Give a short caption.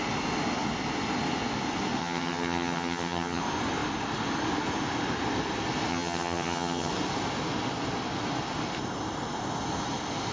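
Jet engines of a regional airliner taxiing at low power, a steady rushing hum with a faint high whine on top.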